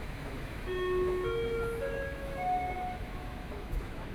Songshan Airport Station, Taipei City - MRT stations
9 November, 12:31